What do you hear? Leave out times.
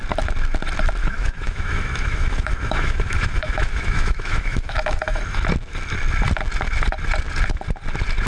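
Canyon Torque FRX downhill mountain bike running fast down a dry, stony dirt trail: a continuous rush of tyre and wind noise on the camera microphone, broken by constant rattles and sharp knocks from the bike over the rough ground.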